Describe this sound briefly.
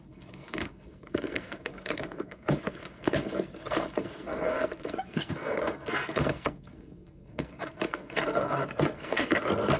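A cardboard box being torn open by hand: ripping and crinkling of card with scattered clicks and knocks of handling, coming in bouts.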